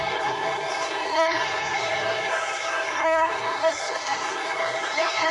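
Train air horn held in one long continuous blast, several tones sounding together as a chord, steady in pitch and loudness.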